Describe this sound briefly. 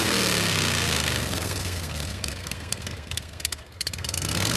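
A motor or engine-like sound running loudly.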